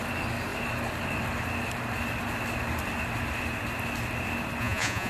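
Wood fire burning in an outdoor fireplace, faint crackles over a steady low hum and hiss, with one sharp loud pop near the end.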